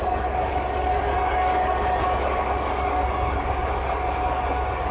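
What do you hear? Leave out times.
Czech class 754 diesel locomotive 754 066 with a train, its V12 diesel engine running with a steady whine.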